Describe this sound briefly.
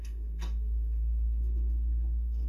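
Wooden router table fence being handled and slid on the plywood table top.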